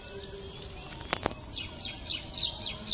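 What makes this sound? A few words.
insects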